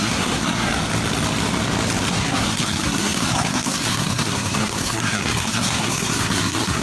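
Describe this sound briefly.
Nitro-burning Top Fuel dragster engines running steadily at the line.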